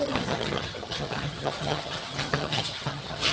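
Indistinct murmur of young girls' voices, with scattered knocks and shuffling from people moving about in a small room.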